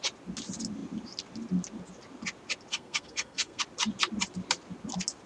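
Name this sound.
scratching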